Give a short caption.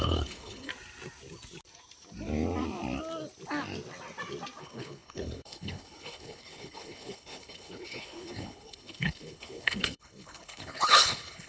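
Pigs calling at intervals.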